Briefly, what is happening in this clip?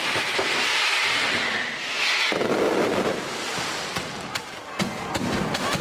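Daytime fireworks display: a dense, continuous barrage of firecracker crackling and bangs.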